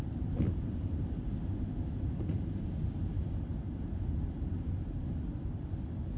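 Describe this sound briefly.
Car driving along a highway: a steady low road and tyre rumble.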